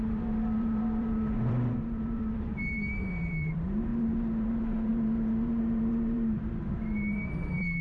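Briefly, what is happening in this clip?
Car engine under hard acceleration on a track lap.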